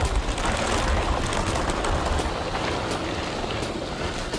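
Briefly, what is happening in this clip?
Bicycle riding on a gravel forest road: knobby tyres rumbling over the dirt, with wind buffeting the microphone.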